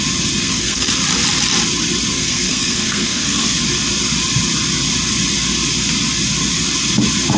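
Hamburger patties sizzling steadily in a frying pan. A brief plastic-bag crinkle comes about half a second in, and two sharp knocks come near the end.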